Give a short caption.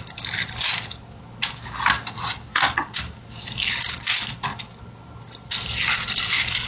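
Plastic zip-lock bags crinkling and rustling in irregular bursts as they are handled, with the thin metal welding strips inside them clinking lightly.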